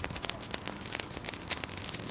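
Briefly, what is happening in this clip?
Small wood campfire of twigs and sticks crackling.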